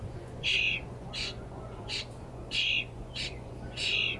Sound effects > Animals
Baby birds, I think robins, recorded in their nest
bird, nature, birdsong, birds, field-recording